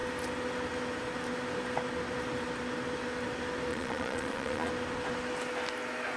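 Steady electrical hum with a constant hiss, with a few faint, scattered ticks.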